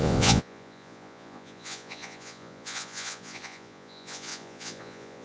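Camera shutters clicking in short clusters of a few clicks each, over a quiet room. A loud rushing noise at the start cuts off abruptly under a second in.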